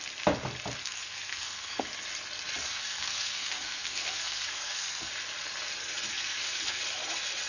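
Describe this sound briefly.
Tomato-and-spice masala sizzling in a non-stick frying pan, with a little water just added so the masala cooks through.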